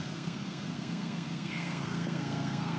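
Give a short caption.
Road traffic: vehicles passing one after another.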